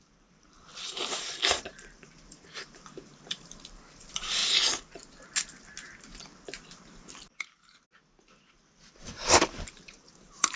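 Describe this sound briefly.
A person eating close to the microphone.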